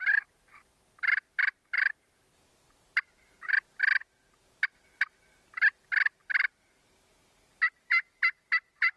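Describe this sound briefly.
Turkey yelping.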